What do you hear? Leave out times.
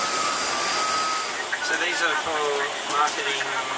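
Loud steady rushing noise of aircraft and ground equipment on an airport apron.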